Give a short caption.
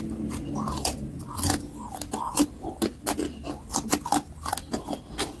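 Chewing raw guava.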